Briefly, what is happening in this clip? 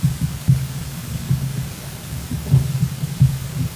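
Irregular low bumps and rumble from people moving around a meeting room, picked up by the desk microphones.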